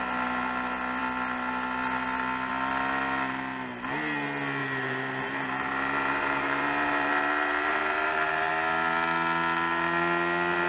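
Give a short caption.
Suzuki GSX-R150's single-cylinder four-stroke engine under way through mountain bends, its pitch rising and falling with the throttle.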